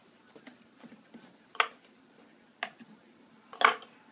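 A spoon knocking and clicking against a red plastic bowl as a toddler stirs. There are several light taps, then three sharper clacks about a second apart in the second half, the last one the loudest.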